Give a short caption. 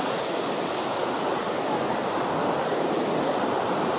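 Ocean waves washing onto a beach: a steady rushing noise.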